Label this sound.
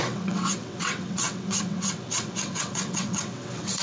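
scrubbing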